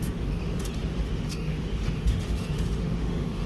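Cabin noise of a Boeing 717 taxiing: a steady low rumble from the idling Rolls-Royce BR715 engines and the wheels on the taxiway, with scattered light clicks and rattles.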